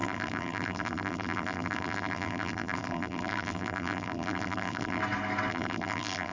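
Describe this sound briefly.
Motor-driven sharpening wheel running with a steady hum while the chipped edge of a Baccarat Damashiro knife is ground against it, wet.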